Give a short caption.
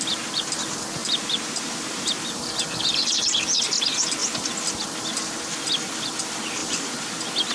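Small birds chirping in the background.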